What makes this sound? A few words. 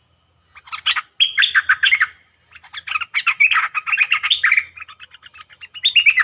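bulbul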